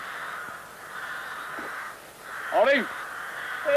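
A loud crow-like caw about three seconds in, rising and falling in pitch, with a short second call just before the end, over a faint steady hiss.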